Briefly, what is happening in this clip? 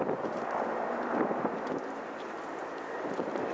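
Mitsubishi Regional Jet's twin Pratt & Whitney PW1200G geared turbofans running steadily at taxi power while the jet rolls slowly along the ground: a continuous engine noise with a low hum of steady tones.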